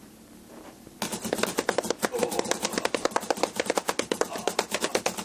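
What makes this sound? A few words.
paintball gun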